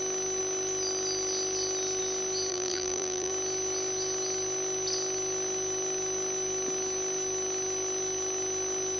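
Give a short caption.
Nestlings in a prothonotary warbler nest.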